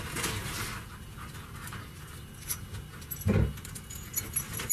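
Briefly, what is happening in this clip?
Small metal parts of a rusty hand vise and wire clinking and rattling as they are handled with gloved hands. A few dull knocks come at scattered moments.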